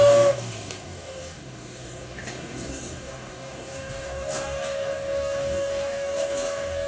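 Daihatsu Zebra pickup's whistle-type 'wolf' exhaust (knalpot serigala) howling with one steady, high-pitched tone that cuts off suddenly about half a second in. A similar steady tone comes back and grows louder toward the end.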